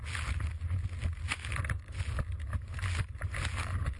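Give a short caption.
Strong wind rushing over an open microphone.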